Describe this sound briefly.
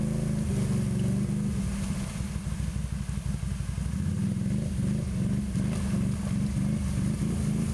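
Can-Am Renegade 500 ATV's single-cylinder engine revving as it drives through creek water, its pitch rising and falling.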